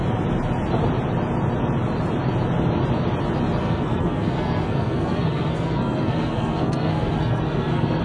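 Steady road noise inside a Škoda Octavia at motorway speed: tyres running on a rain-soaked road, with the engine's low drone underneath.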